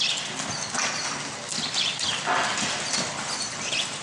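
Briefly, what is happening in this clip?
Hoofbeats of a ridden horse trotting and turning on arena dirt: an irregular run of soft thuds and clicks.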